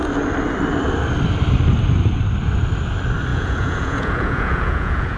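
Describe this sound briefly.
Wind rushing over the microphone and tyre noise from a Dualtron electric scooter ridden fast around a rubber running track. The rushing swells and eases, and a thin high whine cuts in and out several times.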